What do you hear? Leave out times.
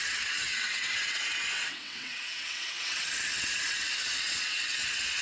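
Electric angle grinder grinding into the edge of a door: a loud, steady, hissing grind.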